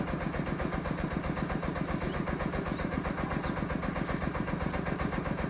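A small engine idling steadily and loudly, with a rapid, even pulse.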